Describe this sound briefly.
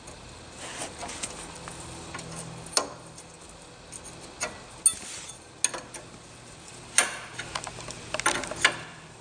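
A spanner clicking and clinking on the castellated nut of a Land Rover's front swivel assembly as the nut is fitted and tightened: scattered light metal ticks, with a faint steady low hum underneath.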